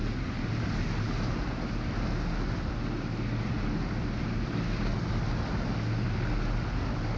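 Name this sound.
outboard motor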